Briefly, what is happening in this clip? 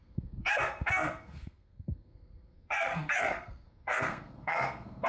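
A dog barking in play during a tug-of-war over a toy.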